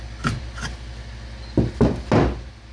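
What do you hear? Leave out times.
Knocks of a steel axe head and its wooden handle being handled on a wooden workbench as the head is pulled off the handle after a test fit and set down: a handful of sharp knocks.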